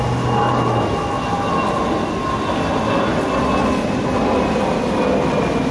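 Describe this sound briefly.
Steady rain falling in a forest by a lake.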